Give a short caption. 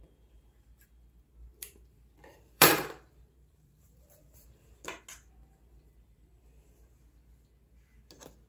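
Straight-stitch sewing machine running fast, stitching a seam through blouse fabric.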